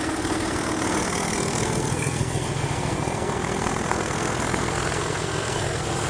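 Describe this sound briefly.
Network Rail Class 97/3 diesel locomotive, a rebuilt Class 37 with an English Electric V12, pulling away under power with a test train.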